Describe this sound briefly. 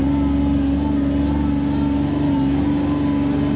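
Kawasaki Mule Pro FXR side-by-side's three-cylinder engine running steadily as the machine drives along, its note holding mostly even.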